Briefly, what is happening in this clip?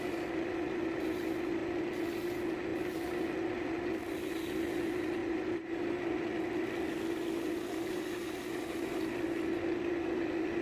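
Wood lathe running with a steady hum while a turning tool cuts the spinning cherry wood, a scraping hiss that comes and goes.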